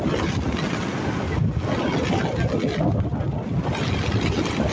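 Strong, gusty storm wind buffeting the phone's microphone, over the wash of heavy surf.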